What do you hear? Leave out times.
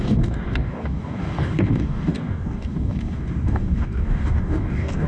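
Steady wind and water noise around a small open boat, with scattered small clicks and knocks as a hand line is pulled in hand over hand.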